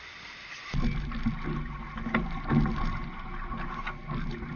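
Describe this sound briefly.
Wind buffeting the microphone and water splashing and rushing along a Hobie 16 catamaran's hull as it sails.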